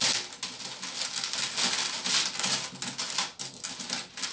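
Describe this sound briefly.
Loose coins clinking and rattling against each other in a plastic bowl as a hand stirs and picks through them, a rapid, dense run of small clicks.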